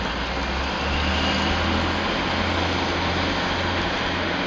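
Noto Railway NT100 diesel railcars running past, their engines a steady low drone, with a faint high whine about one and a half seconds in.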